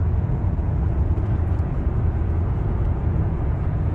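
Steady low rumble of road noise heard inside a car's cabin while it cruises along a highway.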